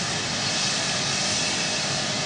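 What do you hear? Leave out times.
F-16 jet engine running: a steady rushing noise with a faint steady whine, slowly growing quieter.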